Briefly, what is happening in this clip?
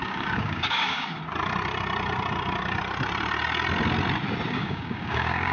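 A 1993 Swaraj 855 tractor's diesel engine running as the tractor is driven in turns over loose soil, its engine note shifting as the driver works the throttle.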